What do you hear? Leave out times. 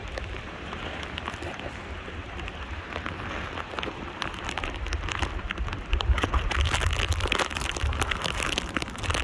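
Heavy hurricane rain pouring down in a dense, steady hiss, with gusts of wind rumbling on the microphone that rise and fall.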